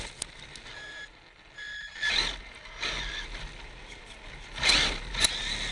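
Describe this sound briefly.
HPI E-Firestorm Flux electric RC truck heard from its own onboard camera: the brushless motor and drivetrain whine, rising and falling in pitch as it speeds up and slows.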